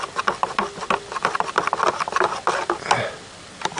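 Hands kneading egg-and-wheat-flour pasta dough: a quick, irregular run of sticky slaps and clicks that stops about three seconds in, with a couple of faint taps near the end.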